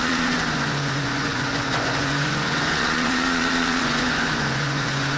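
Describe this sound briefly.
Rotax 503 two-cylinder two-stroke engine idling with the propeller turning.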